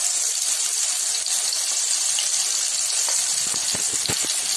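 Chopped onion, tomato and ginger-garlic paste sizzling in hot mustard oil in an iron kadai: a steady frying hiss, with a few light ticks near the end.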